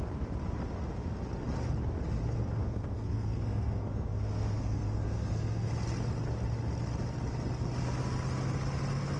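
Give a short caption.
Onboard sound of a sprint car's V8 engine running hard around a dirt oval, with heavy wind rush on the microphone.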